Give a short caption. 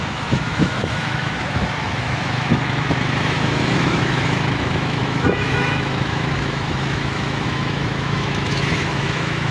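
Motorcycle engine running steadily during a ride, under a continuous rush of wind and road noise.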